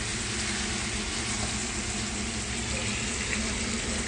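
Chicken pieces frying in oil in a wok, a steady sizzle.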